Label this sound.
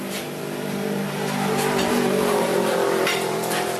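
tire iron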